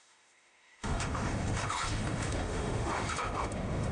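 Ladder clattering as it is handled, with knocks and crunching, starting suddenly about a second in after near silence.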